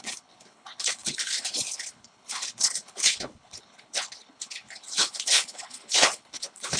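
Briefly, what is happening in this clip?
Foil trading-card pack wrappers being torn open and crinkled by hand, in irregular bursts of crackling rustle.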